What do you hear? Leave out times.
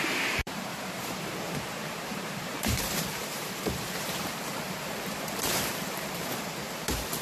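Footsteps pushing through dense forest undergrowth, with dry twigs snapping sharply several times, over the steady rush of a small stream.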